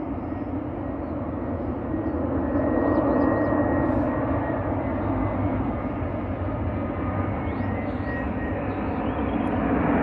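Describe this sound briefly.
Boeing 787 airliner on final approach with its landing gear down, its jet engine noise growing steadily louder as it comes in low overhead.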